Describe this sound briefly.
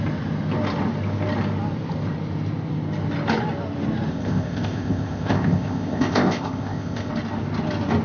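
Tracked hydraulic excavator's diesel engine running steadily, with a few sharp clanks and scrapes as the bucket digs into dirt and rubble.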